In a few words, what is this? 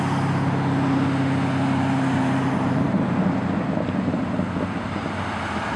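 car engines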